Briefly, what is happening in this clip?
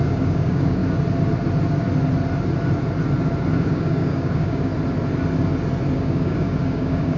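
Steady mechanical hum with an even rushing noise and a faint high whine, unchanging throughout.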